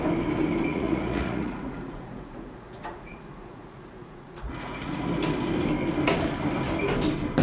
Sound effects > Other mechanisms, engines, machines
Old elevator door opens and closes twice.
The door of and old 80´s Otis elevator opens and closes twice.
door, opening, elevator, closing